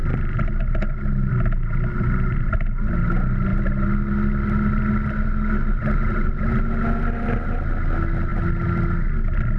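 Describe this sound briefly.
Vintage Vespa scooter's two-stroke engine running under load off-road, its pitch climbing and dropping back several times as the rider accelerates and eases off or shifts.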